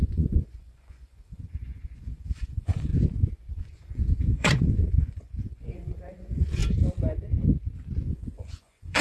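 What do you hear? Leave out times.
Digging in hard, stony soil.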